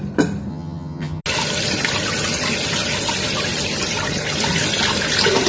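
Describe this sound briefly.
Tap water running into a steel bowl in a sink while a whole raw chicken is rinsed in it, with splashing as the bird is turned and lifted.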